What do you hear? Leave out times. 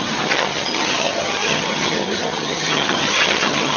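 Radio-controlled monster trucks racing on a concrete floor: a steady, high-pitched whine of motors and drivetrains with tyres scrubbing, and occasional knocks as they hit and land off wooden ramps.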